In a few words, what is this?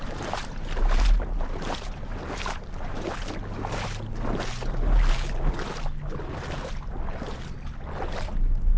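footsteps in water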